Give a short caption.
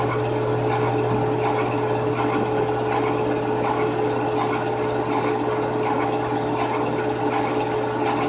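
Film projector running: a steady motor hum with the fast, even clatter of the film transport.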